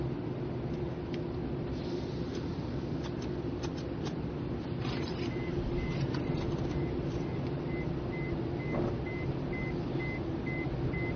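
Automatic tunnel car wash heard from inside the car: a steady rumble and hum of the wash machinery and water spray, with cloth brushes scrubbing and slapping over the body and a flurry of clicks and rattles midway. From about five seconds in, a high beep repeats about twice a second for six seconds, then stops.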